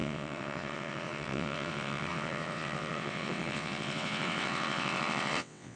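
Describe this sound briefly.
Small boat's motor running steadily while under way, with a fine, even pulse.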